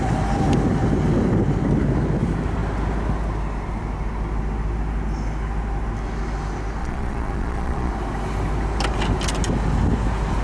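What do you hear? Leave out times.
1960 Cadillac Fleetwood Sixty Special's 390 V8 running steadily.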